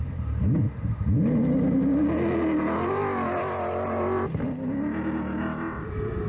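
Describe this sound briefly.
Toyota Hilux rally trucks driven flat out, engines revving hard, the pitch climbing through each gear and falling at every shift.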